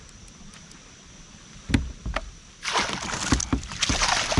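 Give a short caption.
Bass being landed and handled in a hard plastic fishing kayak.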